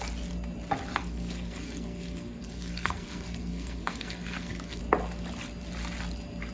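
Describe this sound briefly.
Wet squishing and plastic-glove crinkling as raw chicken pieces are rubbed with marinade in a steel tray, with a few sharp clicks scattered through, over a steady low hum.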